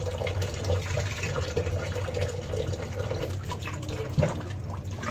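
Water running from a kitchen tap into a plastic basin standing in the sink, filling it. A hand dips into the water, and there is a brief knock about four seconds in.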